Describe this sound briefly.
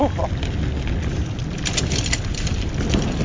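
Wind buffeting the microphone of a mountain bike's handlebar camera during a fast downhill run on a dirt singletrack, with the bike rattling and knocking over bumps throughout.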